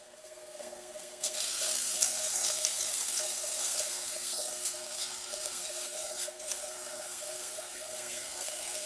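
Small metal lathe running with a steady hum while sandpaper is held against a spinning Delrin part to take off the sharp edges. A loud hissing rasp starts about one and a half seconds in and goes on steadily.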